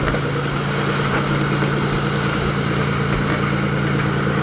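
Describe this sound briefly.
Fishing boat's engine running at a steady speed, an unchanging hum.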